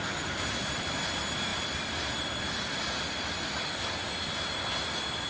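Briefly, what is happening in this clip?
Freight train of hopper cars and open wagons rolling along the rails, a steady dense rumble with a thin, steady high-pitched squeal over it, easing slightly in loudness.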